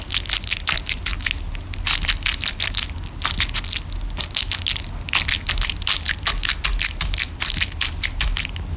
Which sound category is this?
Sound effects > Other